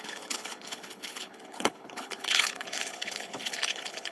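Crinkling and rustling of a bag of instant dry yeast being handled as yeast is spooned out of it into a cup of water, with many small crackles and clicks and one sharper tap a little under two seconds in.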